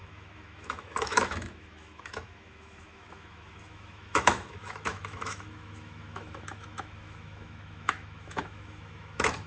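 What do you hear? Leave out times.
Cordless drill-driver running in several short bursts as it drives screws in a vacuum cleaner's plastic housing.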